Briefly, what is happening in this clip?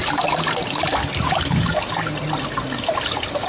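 Water running from a tap and splashing into a metal pot of water as pieces of raw rabbit meat are rinsed by hand, with small splashes and clicks throughout.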